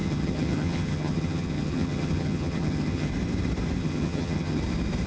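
Steady cabin noise inside a Boeing 737-300 on approach with flaps extended: a constant low rumble of its CFM56-3 engines and airflow, with a faint steady high whine above it.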